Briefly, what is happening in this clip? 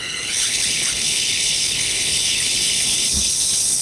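Brass Hero's engine (aeolipile) model heated by a meths burner. First a thin, wavering whistle from its steam jets slides up and down in pitch.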